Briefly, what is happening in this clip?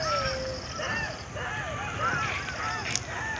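Many birds calling over one another: a dense, continuous chatter of short rising-and-falling calls.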